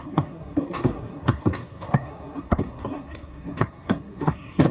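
A large butcher's knife chopping beef on a round wooden log block: sharp, irregular chops at about two to three a second.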